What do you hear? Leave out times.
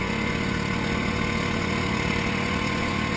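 Go-kart engine heard onboard, running hard through a race.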